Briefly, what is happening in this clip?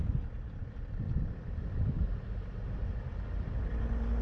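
A van's engine running as it drives past.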